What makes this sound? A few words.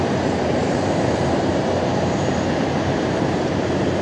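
turboprop aircraft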